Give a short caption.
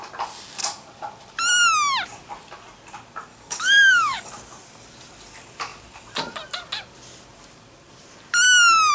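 A very young kitten meowing, six high calls spread apart, each falling in pitch as it ends.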